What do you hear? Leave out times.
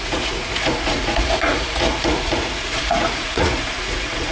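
Sliced onions and garlic frying in oil in a frying pan over low heat, sizzling, while a slotted spatula stirs them, with frequent short scrapes and clicks of the spatula against the pan.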